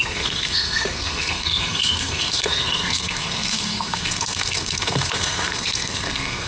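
Water splashing and trickling as a person swims, many small sharp splashes over a faint steady wash. There are a few short high chirps in the first few seconds.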